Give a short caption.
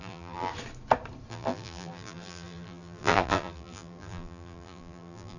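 A hand-cranked die-cutting machine drawing a plate sandwich with metal dies and cardstock through its rollers.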